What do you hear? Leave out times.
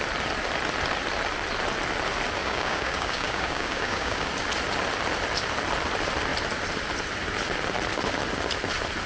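Heavy rain falling steadily, a dense even hiss.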